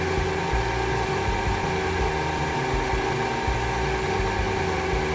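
Cordless drill running at a steady speed, turning a glass-topped lapping disc while a hair clipper blade is held flat on it in grinding paste. A steady hum with several fixed tones.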